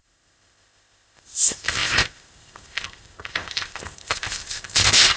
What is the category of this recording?
Sound effects > Objects / House appliances